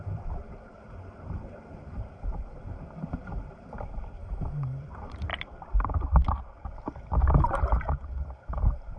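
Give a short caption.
Underwater action-camera sound of a scuba diver breathing through a regulator: several loud bursts of exhaled bubbles rushing past the camera, muffled by the water, with low wavering tones in between.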